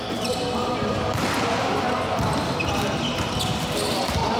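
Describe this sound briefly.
Indoor volleyball being played in a large hall.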